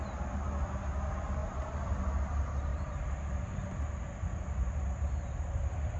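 Outdoor ambience: a steady low rumble with a continuous high insect drone over it, and three faint short chirps.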